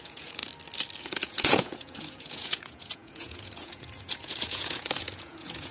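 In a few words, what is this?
plastic bag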